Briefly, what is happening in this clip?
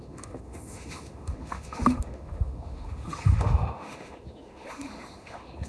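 Scattered knocks, clicks and rustles with some trickling water, from handling a freshly caught fish and fishing gear.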